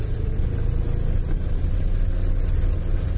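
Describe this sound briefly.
Car engine and road noise heard from inside the cabin while driving: a loud, steady low rumble.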